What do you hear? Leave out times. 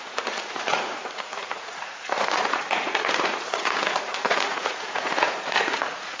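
Two pink fabric dance flags swishing and snapping as they are swung through the air.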